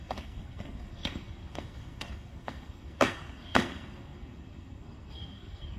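Drill boots marching on asphalt at about two steps a second, ending in two loud foot stamps about three seconds in as the marcher halts and comes to attention.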